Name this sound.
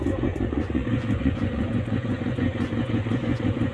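motorcycle engine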